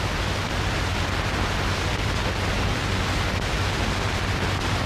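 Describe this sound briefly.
Steady hiss and low hum of an old 1930s film soundtrack, with occasional faint crackles and pops scattered through it.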